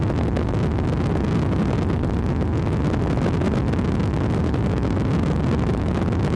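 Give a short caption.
Steady low roar of an aircraft's engine and rushing air, heard from on board.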